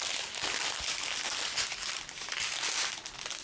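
Small plastic bags of diamond-painting drills crinkling as they are handled, a dense run of rustles and small clicks that eases off near the end.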